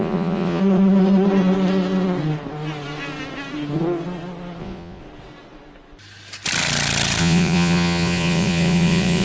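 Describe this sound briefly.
May bug (cockchafer) wings buzzing.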